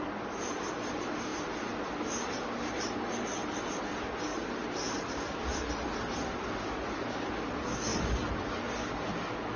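A cloth wiping chalk off a chalkboard in quick, irregular strokes, heard as a run of soft swishes that starts about half a second in and stops shortly before the end.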